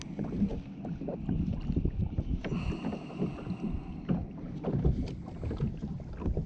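Wind buffeting the microphone and water slapping against a kayak's hull, with scattered small knocks and splashes as a hooked fish thrashes at the surface and a spinning reel is worked to bring it alongside.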